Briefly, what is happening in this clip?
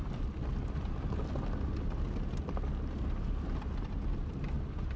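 Car driving slowly on a rough dirt road: a steady low rumble of engine and tyres, with a few small scattered knocks.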